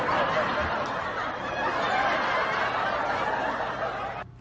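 Loud laughter close to the microphone, a continuous noisy laugh that cuts off abruptly near the end.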